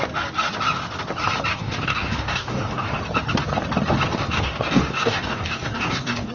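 Safari vehicle driving on a rough forest track: engine noise with frequent knocks and rattles.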